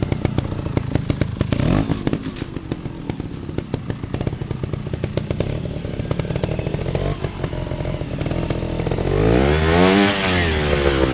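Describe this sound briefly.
Trials motorcycle engine running at low revs close by, pulsing steadily with small throttle changes.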